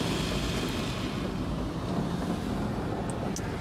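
Automatic car wash machinery heard from inside the car: a steady rushing noise.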